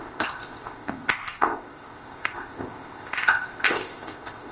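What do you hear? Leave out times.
Snooker break-off shot: hard, sharp clicks of the cue ball and reds knocking into each other and the cushions as the pack is split.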